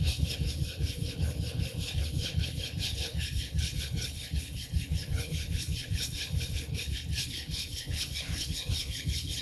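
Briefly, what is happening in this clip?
A Tojiro VG10 kitchen knife blade stroked rapidly back and forth on an Arashiyama #6000 Japanese finishing waterstone, a steady run of quick scratchy strokes.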